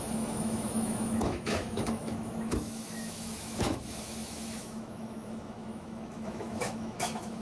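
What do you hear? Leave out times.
Sandwich being put together by gloved hands on a paper wrapper on a stainless steel counter: scattered knocks and rustles over the steady hum of kitchen equipment.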